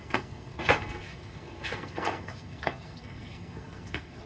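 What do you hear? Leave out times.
Metal kitchen tongs clicking and knocking against a bowl and dishes while fried fish is handled: a dozen or so short, sharp clicks scattered irregularly.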